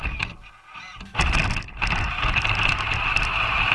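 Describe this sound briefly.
Onboard sound of a large battery-powered RC 4x4 truck driving through snow: its electric motor and drivetrain whine over a rough chassis and tyre rumble.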